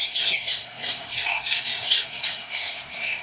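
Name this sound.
bird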